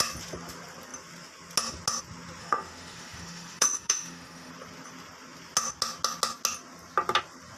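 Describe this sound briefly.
Hammer striking a steel chisel held against a stone flour-mill millstone, chipping along a marked line on its grinding face.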